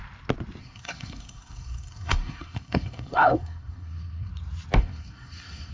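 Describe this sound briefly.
Axe chopping firewood.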